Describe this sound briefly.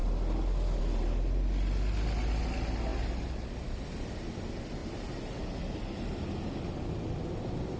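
Hong Kong double-decker electric tram running on street rails through a terminus loop: steel wheels with a faint high squeal on the curve early on and a few clicks over the track joints. Street traffic runs throughout.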